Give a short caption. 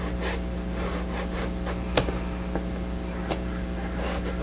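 Pastel stick scratching lightly on paper in a series of short strokes, with a few faint ticks, over a steady low hum.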